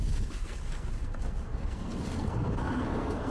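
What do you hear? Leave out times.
Rustling and low rumbling from a handheld phone being moved about as a person climbs out of a car.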